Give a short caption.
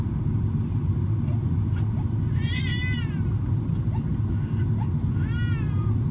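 Steady airliner cabin rumble of engines and airflow on approach, with an infant crying over it in six short wails that each rise and fall.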